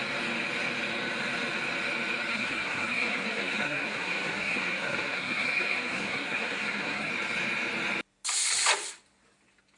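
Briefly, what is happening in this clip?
A hand hammer beating a thin copper sheet on a small metal stake.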